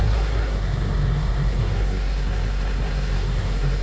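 2024 BMW 760i's twin-turbo V8 idling steadily.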